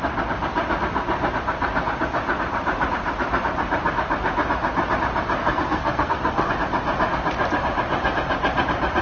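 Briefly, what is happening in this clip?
Distant narrow-gauge steam locomotive No. 482, a K-36 2-8-2, working as it pulls out.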